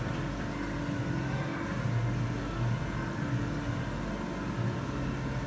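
Steady low hum and rumble of aquarium pumps and filtration running, with low tones that swell and fade every second or so.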